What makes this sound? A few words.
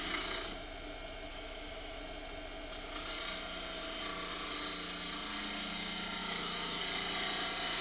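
wood lathe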